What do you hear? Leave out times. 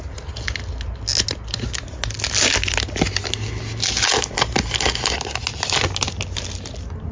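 Foil wrapper of a Pokémon TCG booster pack being torn open and crinkled.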